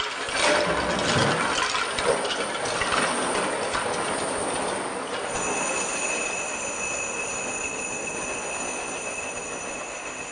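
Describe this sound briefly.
Free percussion improvisation: a dense clatter of shaken bamboo sticks mixed with jingling small bells.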